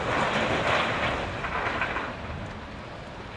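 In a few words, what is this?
falling rock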